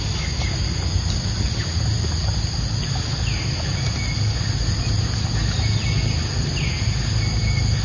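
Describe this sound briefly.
Forest ambience: a steady high insect drone over a low rumble.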